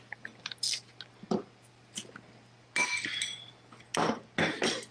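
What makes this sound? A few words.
spoon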